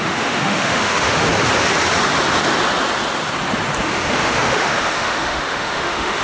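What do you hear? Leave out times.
Small waves breaking and washing up a sandy beach.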